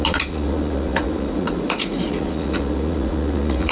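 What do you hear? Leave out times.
Kitchen utensil clicking and scraping against a measuring cup as thick peanut butter is scooped into a plastic mixing bowl.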